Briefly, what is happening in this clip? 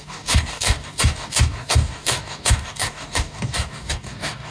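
Chef's knife chopping fresh green herbs on a plastic cutting board.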